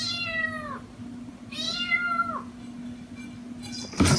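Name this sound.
kitten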